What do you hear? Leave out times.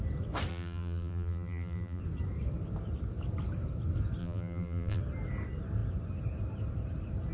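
Open-air ambience: a steady low rumble, with short bird chirps scattered throughout and a few sharp clicks.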